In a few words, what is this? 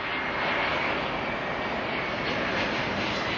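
jet airliner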